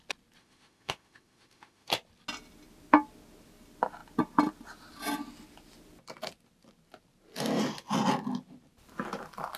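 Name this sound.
knife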